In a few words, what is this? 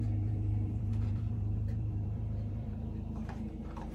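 lawnmower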